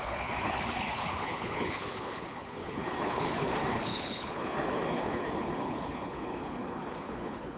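CAF Urbos low-floor tram passing close by, its wheels rolling on the rails in a steady rumble that is loudest about four seconds in. Brief high-pitched wheel squeals come around two and four seconds in.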